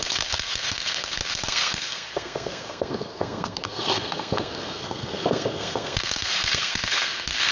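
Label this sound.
firework fountain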